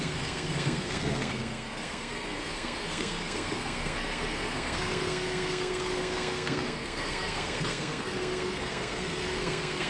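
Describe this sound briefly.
Packaging-line machinery running: a tub conveyor and a labelling machine making a steady, loud whirring noise with a constant thin high whine.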